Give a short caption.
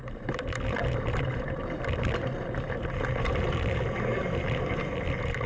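Mountain bike ridden fast along a dirt forest trail, heard from a mounted camera: a continuous rough rumble of wind and tyres on the trail, with frequent sharp rattles and knocks as the bike goes over bumps.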